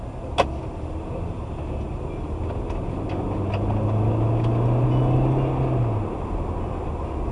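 Car driving, heard from inside the cabin: steady low engine and tyre rumble, with a sharp click about half a second in and a low hum that swells between about four and six seconds in, then drops away.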